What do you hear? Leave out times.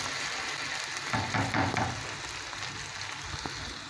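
Diced potatoes sizzling as they fry in hot oil in a frying pan. A wooden spoon knocks and scrapes against the pan as they are stirred.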